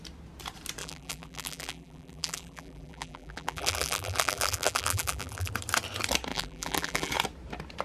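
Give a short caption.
Thin clear plastic packaging crinkling and rustling in the fingers as small miniature pieces are unwrapped. It comes in several bouts.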